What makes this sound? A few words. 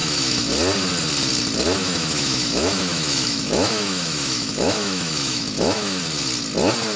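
chainsaw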